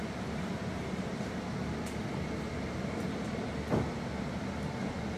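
Steady low background hum, with one short soft bump about three and a half seconds in.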